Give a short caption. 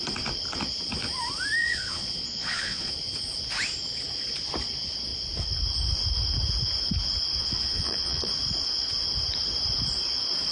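Crickets singing in a steady high trill.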